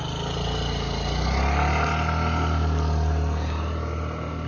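Small motorbike engine revved up from idle and held at a steady, higher pitch for a few seconds.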